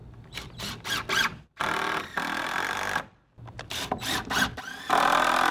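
Cordless drill driving screws through plastic sheeting into the frame's top rail. It goes in two rounds: a few short trigger bursts, then a longer steady run each time.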